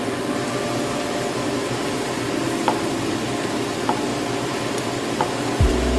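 Spicy rabokki broth simmering and bubbling in a white ceramic pan while a wooden spoon stirs the ramen noodles and rice cakes, with a few light taps of the spoon against the pan.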